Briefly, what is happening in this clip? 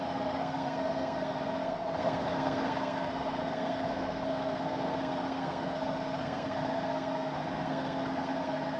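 A 1974 John Deere 6600 combine's engine idling, a steady, even hum.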